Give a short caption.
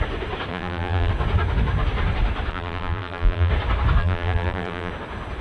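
Steam-hauled passenger train drawing away behind a Bulleid 'West Country' Pacific.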